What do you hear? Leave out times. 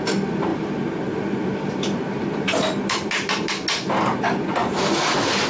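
Sharp clicks and knocks inside an electric train's cab as it stands at a platform, over a steady hum from the cab equipment.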